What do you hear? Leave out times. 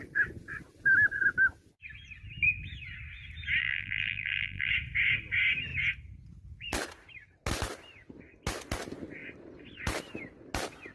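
Ducks quacking in rapid runs of short calls, repeated throughout.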